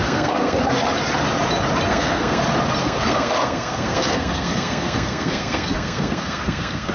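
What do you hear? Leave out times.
LNER B12 4-6-0 steam locomotive and its coaches rolling past, with a steady hiss of steam and the rumble of wheels. Irregular sharp clanks and clicks come from the wheels and the rail joints.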